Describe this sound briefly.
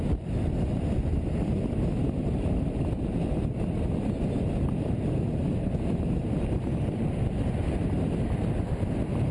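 Loud wind rumble and road noise on a camera mounted outside a moving car, steady throughout.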